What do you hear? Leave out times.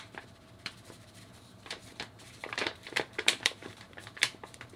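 Paper flour bag crinkling and crackling as flour is shaken out of it onto a kitchen scale.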